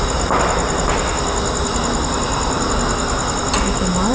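Crickets chirping steadily in the night, a high, rapid, even pulse, with a single sharp click about half a second in.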